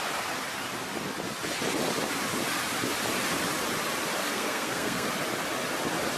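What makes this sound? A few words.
ocean waves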